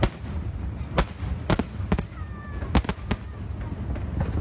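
Aerial fireworks shells bursting: about eight sharp bangs at irregular intervals, three in quick succession about two and a half seconds in, over a steady low rumble.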